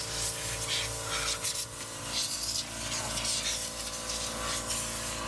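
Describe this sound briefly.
Water spraying onto a car's bodywork: a steady hiss.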